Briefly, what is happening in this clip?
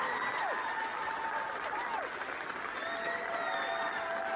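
Audience applauding steadily in a large, echoing gymnasium, with scattered whoops and voices over the clapping.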